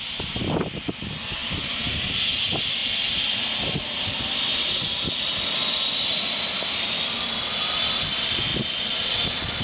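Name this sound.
helicopter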